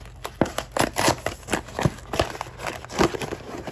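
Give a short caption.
Toy packaging being handled: plastic wrapper crinkling, with a quick string of sharp clicks and taps.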